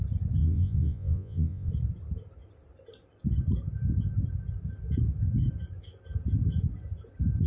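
Wax crayon rubbed back and forth on paper in quick repeated strokes, colouring in a drawing, with a pause of about a second near the middle.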